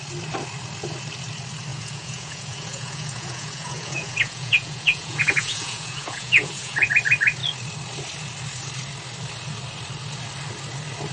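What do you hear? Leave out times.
Chicken pieces sizzling steadily in hot oil in a pan.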